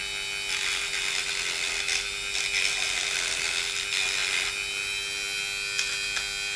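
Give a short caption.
Dremel rotary tool running with a small sanding drum, a steady high whine, grinding the edge of a thin Lexan canopy panel to trim back the side-window opening.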